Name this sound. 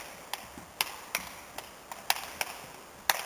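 slap kick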